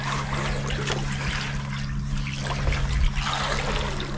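Water trickling and sloshing at the side of a fishing boat as a lure is drawn through the water beside the hull, over a steady low hum.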